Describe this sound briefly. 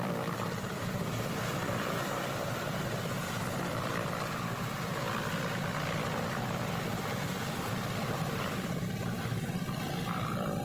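Mil Mi-17 transport helicopter on the ground just after landing.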